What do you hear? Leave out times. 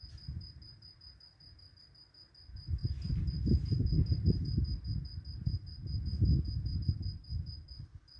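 Crickets chirping in a steady, fast-pulsing, high trill.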